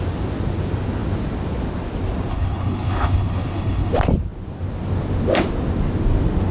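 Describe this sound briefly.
Driver striking a golf ball off a rubber tee on a driving-range mat.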